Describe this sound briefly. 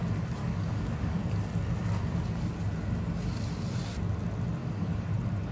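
Steady low fan hum from the kitchen under a frying pan of tomato sauce cooking on an induction cooktop, stirred with chopsticks.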